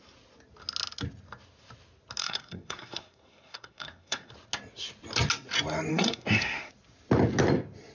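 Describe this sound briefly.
Ratchet and cap-style oil filter wrench working a motorcycle's spin-on oil filter loose.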